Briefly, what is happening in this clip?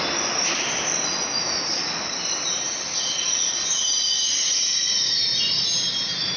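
London Underground tube train running into the platform, its wheels and brakes squealing high and wavering over the rumble of the train.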